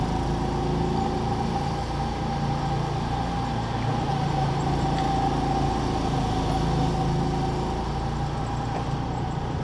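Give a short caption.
Go-kart's small engine running under way, heard from on board, its note rising and falling a little as the throttle changes, with a steady high whine over it.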